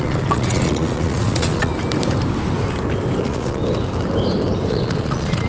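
Small kindling fire of wood shavings catching, with scattered light crackles and the rustle of shavings and sticks being added. Faint bird chirps are heard in the background.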